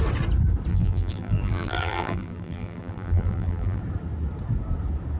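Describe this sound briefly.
Crickets trilling in a steady high tone that stops and starts.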